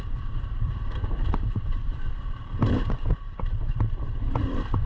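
Dirt bike engine running at steady revs on a rough trail, with heavy wind rumble on the microphone and frequent sharp knocks and clatter from the bike over rocks and roots.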